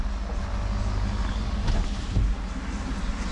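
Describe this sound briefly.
A steady low mechanical hum, with a few sharp knocks and clicks.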